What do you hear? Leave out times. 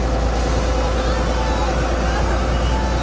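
Excavator's diesel engine running steadily under load as it lifts and swings a heavy load.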